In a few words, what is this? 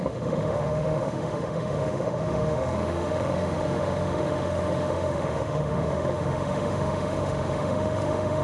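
boat motor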